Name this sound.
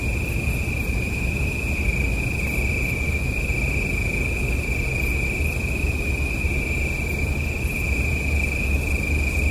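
insects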